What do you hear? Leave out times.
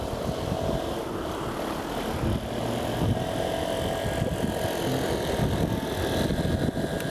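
A bicycle being ridden on an asphalt road, heard from a handlebar-mounted camera: a continuous rumble of tyre and wind noise with frequent small knocks from bumps.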